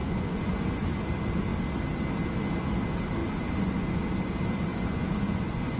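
Steady low mechanical roar of a running machine, with a thin steady high whine over it. A single brief click sounds about five and a half seconds in.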